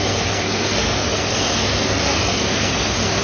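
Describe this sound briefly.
Gas burner of an automatic robot wok running steadily under the rotating wok: an even rushing noise with a low hum underneath.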